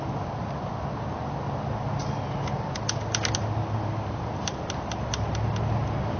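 Small sharp clicks and ticks of a transducer mounting bracket being handled and fitted against a boat transom, in two quick clusters about two and a half and four and a half seconds in, over a steady low hum.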